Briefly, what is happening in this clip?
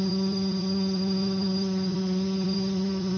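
Multirotor drone's electric motors and propellers humming steadily at one low pitch, with a faint high whine above, heard from the drone's own camera.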